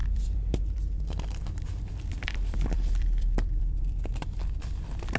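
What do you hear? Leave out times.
Chunks of gym chalk crushed and squeezed by hand in a plastic bowl of loose chalk powder: irregular crumbling crunches and crackles, with a few louder sharp cracks.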